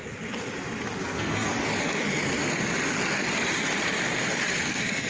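Inline skate wheels rolling on rough asphalt as a group of skaters passes, a steady rumble that swells as they near and eases after.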